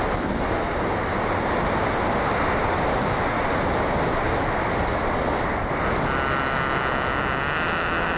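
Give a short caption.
Wind rushing over the microphone of a camera mounted on a Wild Hawk radio-controlled model airplane in flight, mixed with the plane's motor.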